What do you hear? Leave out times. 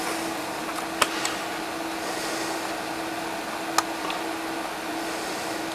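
Steady background hiss with a low, even hum and a few short, sharp clicks scattered through it.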